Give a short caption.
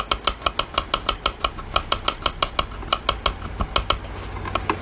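Kitchen knife slicing garlic cloves on a bamboo chopping board.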